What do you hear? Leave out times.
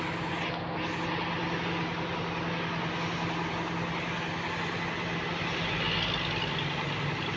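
Hino truck's diesel engine idling steadily while its air conditioning is charged with refrigerant gas.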